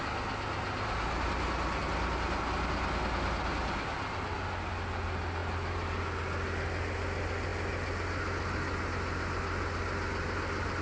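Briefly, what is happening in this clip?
A river ferry boat's engine running steadily, its low drone shifting in note a few times, over water rushing and splashing past the hull.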